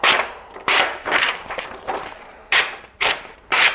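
A freshly stropped knife blade slicing through a sheet of paper in about seven short strokes, roughly two a second. Each stroke starts sharply and fades quickly, with some weaker than others. It is a sharpness test after honing.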